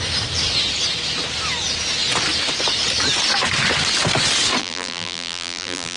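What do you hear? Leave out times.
Leaves rustling and branches cracking as elephants tear at a tree's foliage: a run of sharp snaps over steady rustling.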